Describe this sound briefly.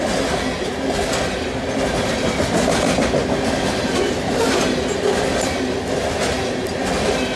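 Loaded coal train of hopper cars rolling past close by: a steady rumble and rattle of steel wheels on rail, with a rapid, continuous clickety-clack of wheels over the rail joints.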